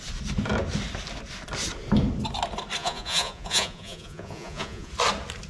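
Irregular scraping and rubbing with a few sharp knocks, from hand work on glued plastic drain-waste-vent pipe.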